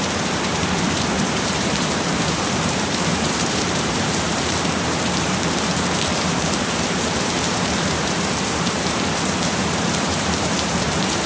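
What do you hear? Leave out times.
Gentle rain falling steadily: an even hiss with scattered sharper ticks of single drops.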